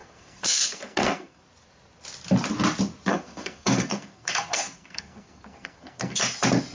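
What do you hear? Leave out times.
Irregular metal clanks and clatter of pneumatic nailers and hose fittings being handled and set down on a wooden pallet, with a few short hissing bursts of air as the coil hose's quick coupler is swapped between nailers. The compressor motor is not running.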